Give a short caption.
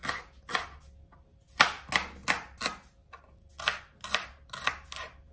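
Knife chopping rhubarb stalks on a chopping board.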